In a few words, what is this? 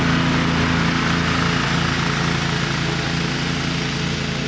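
lawn mower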